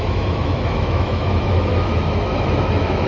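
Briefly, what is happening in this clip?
Waterloo & City line tube train running, heard from inside the carriage.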